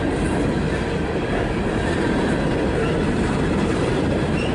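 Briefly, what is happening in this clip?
Slow freight train of steel open-top coal cars rolling past close by: a steady rumble of wheels on the rails, with clickety-clack from the rail joints and faint high wheel squeal.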